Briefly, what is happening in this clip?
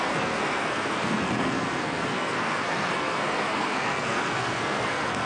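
Heavy thunderstorm rain pouring down in a steady, loud hiss.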